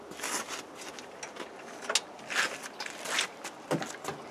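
Knocks, scrapes and scuffling as a Texas motor-cultivator is lifted and set into a car boot, the tiller's metal frame and tines bumping the boot and boards, with a few sharper knocks about two to three and a half seconds in.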